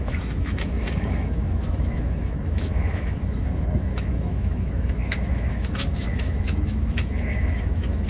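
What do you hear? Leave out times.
Crickets chirping in a steady, rapidly pulsing high trill, with scattered short clicks and crunches from two striped skunks eating dry food and crumbs from a bowl.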